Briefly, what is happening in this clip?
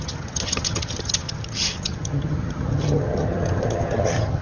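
Small metal dog tags jingling in quick irregular runs as a dog shakes and tugs a cloth toy in play, over a low rumble.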